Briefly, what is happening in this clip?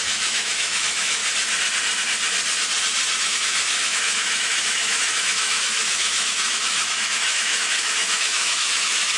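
Chopped charcoal being shaken back and forth in a wooden-framed sieve screen.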